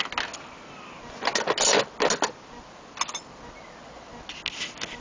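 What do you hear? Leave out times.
Willcox & Gibbs single-thread chain-stitch sewing machine clattering in short, irregular bursts of metallic clicks as it is turned by hand.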